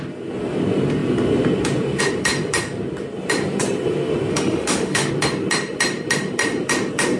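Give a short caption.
Hand hammer striking a red-hot Damascus steel knife blade on an anvil, forging in the bevels.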